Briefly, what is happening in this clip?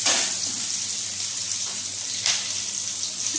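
Chopped onion, curry leaves and garlic sizzling in hot oil in a kadai, a steady hiss.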